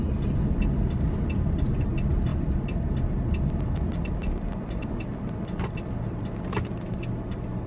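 Steady low rumble of a car driving slowly, heard from inside the cabin, with the hazard-light flasher ticking evenly throughout.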